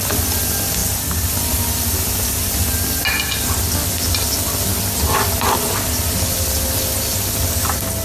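Chopped cashew nuts and raisins sizzling gently in ghee in a non-stick pan as they roast, with a few short scrapes and taps of a spatula stirring them.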